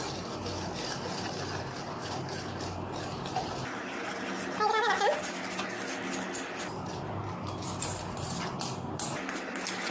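A metal spoon clinking and scraping against a metal kadai while stirring ghee and gram-flour batter into hot sugar syrup, with many short clicks from about six and a half seconds in over a steady low hum. A brief voice about four and a half seconds in.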